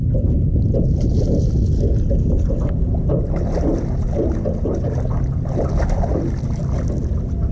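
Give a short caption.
Wind buffeting the microphone, with small waves lapping and slapping against the hull of a small aluminum fishing boat.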